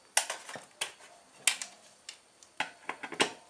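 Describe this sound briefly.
A screwdriver working screws in a hi-fi unit's sheet-metal chassis: a string of sharp metal clicks and clinks at irregular intervals.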